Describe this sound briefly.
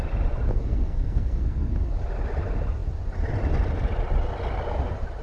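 ALCO diesel locomotives running, with heavy wind rumble on the microphone.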